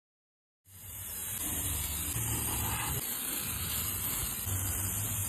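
Handheld steam cleaner jetting pressurised steam: a steady loud hiss over a low machine hum, starting abruptly about half a second in.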